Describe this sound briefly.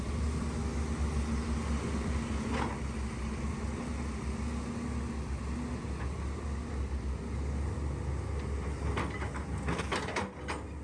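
Cat 320D hydraulic excavator's six-cylinder diesel engine running steadily under load while it digs in mud and water.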